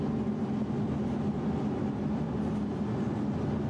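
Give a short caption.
Diesel engine of a Scania N113DRB double-decker bus running with a steady low drone, its tones shifting slightly in pitch a few times.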